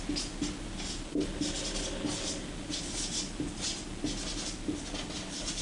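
Whiteboard marker writing on a whiteboard: a faint run of short strokes, with a sharper tick about a second in.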